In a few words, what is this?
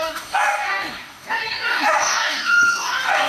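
dog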